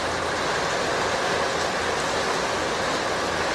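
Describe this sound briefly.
A loud, steady rushing noise with faint steady tones running through it.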